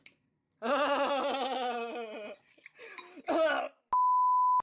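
A wavering, bleating voice sound lasting about two seconds, then a short vocal sound and a steady beep, like a censor bleep, that lasts under a second near the end.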